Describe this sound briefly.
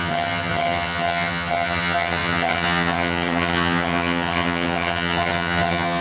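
Japanese railway level-crossing alarm ringing its rapid, evenly repeated warning tone while trains run past on the tracks.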